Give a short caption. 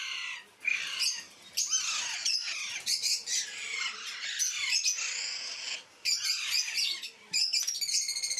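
Alexandrine parakeet chicks squawking almost without a break: many harsh, overlapping calls, the food-begging cries of hand-reared chicks at feeding time.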